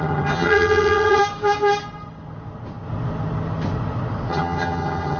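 Diesel train's horn sounding one long blast about half a second in, then two short toots, a warning to dogs walking on the track ahead. The locomotive's engine drones steadily underneath.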